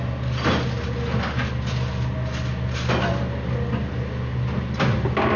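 Steady low machine hum of a commercial kitchen, with a few short clatters and knocks of work at a stainless-steel counter, the loudest just after four and a half seconds in.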